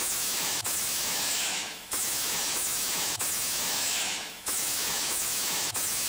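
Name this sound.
static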